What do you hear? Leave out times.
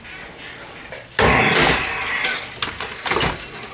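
Sheet-metal shield of an Xbox 360 chassis being lifted off and handled, clattering.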